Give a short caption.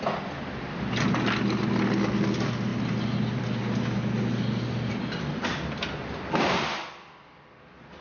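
Motorized target carrier running on its overhead track, sending the paper target downrange.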